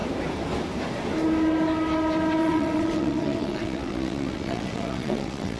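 Train horn sounding one steady, single-pitched blast of about three seconds, beginning about one and a half seconds in. It sounds over the continuous rumble of the commuter train running on the rails.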